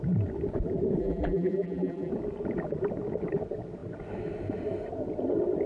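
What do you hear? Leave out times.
Muffled underwater sound picked up through a camera housing.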